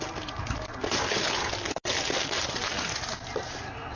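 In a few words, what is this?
packaging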